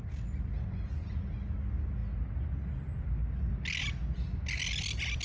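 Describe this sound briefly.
Flock of monk parakeets giving harsh, scratchy squawks, scattered throughout.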